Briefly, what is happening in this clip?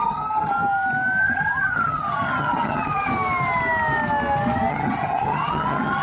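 Several police sirens wailing at once and out of step: each rises quickly.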